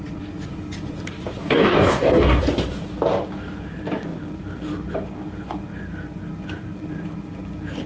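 Hand carving tools knocking together as they are handled, loudest in a short burst about one and a half seconds in, with a smaller knock just after. Between them come faint scratches of a marker drawing on cypress bark.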